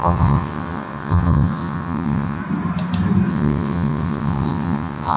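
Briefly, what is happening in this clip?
Computer mouse clicks and a few keyboard keystrokes while a label is typed and placed in a drawing program. They come as scattered single clicks.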